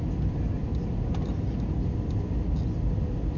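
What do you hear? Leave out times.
Airbus A321 cabin noise on approach, heard from a window seat over the wing: a loud, steady low roar of the jet engines and airflow, with a faint steady hum above it.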